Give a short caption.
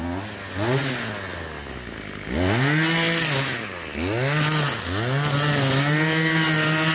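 RedMax BZG260TS string trimmer's two-stroke engine cutting weeds.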